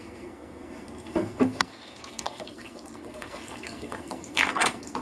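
Bathwater sloshing and splashing as a small toy boat is pushed under. Two louder splashes come about one and a half seconds in and near the end.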